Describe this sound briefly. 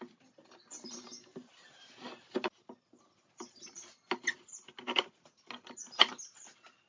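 Glued pine boards being set down and knocked into pipe clamps on a workbench: a string of sharp wooden knocks and clicks.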